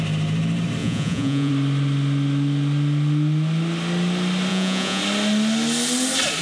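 Turbocharged RB30 straight-six in a Holden VL, its revs climbing steadily for several seconds. About six and a half seconds in, the throttle is shut, giving a sudden rush of air: the turbo dose (compressor surge flutter) out through the dose pipe. The engine then drops back to a low steady idle.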